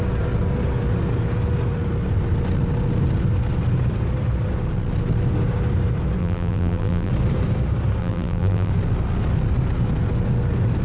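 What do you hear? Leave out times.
Vintage snowcat engine running steadily under way, with track and drivetrain noise, heard from on board as it drives along a packed snow trail.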